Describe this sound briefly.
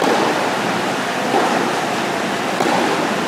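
Tennis rally: a ball struck back and forth with rackets.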